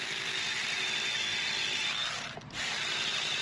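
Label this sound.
power drill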